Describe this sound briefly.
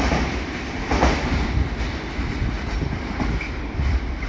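Long container and trailer freight train rolling past, a steady loud noise of wagons running on the rails.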